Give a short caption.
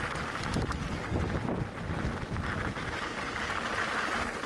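Wind noise on the microphone over the rumble and rattle of a mountain bike's tyres on a dirt trail. It is a steady noisy haze with small knocks scattered through it.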